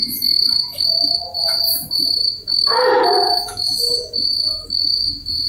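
A faint, high-pitched chirping that repeats evenly about twice a second, like an insect. A brief rustle comes about two and a half seconds in.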